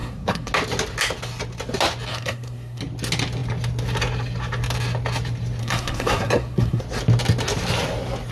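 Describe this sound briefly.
Plastic clicks, snaps and knocks from a Canon Pixma MG5520 printer's casing as its side-panel clips are pried loose with a thin tool and the printer is shifted about, scattered irregularly over a steady low hum.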